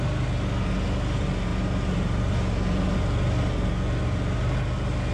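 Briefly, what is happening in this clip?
The 30 hp Loncin engine of a Krosh all-terrain vehicle running steadily and loudly.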